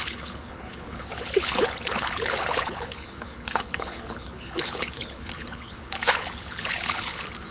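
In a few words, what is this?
water sloshing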